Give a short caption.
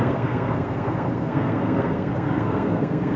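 Airbus A330 airliner's jet engines heard from the ground as it flies overhead, a steady rumble that slowly fades.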